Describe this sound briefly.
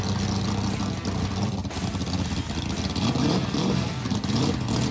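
Hot-rod and race-car engines revving and idling in a run of short clips, with sudden changes from one engine to the next.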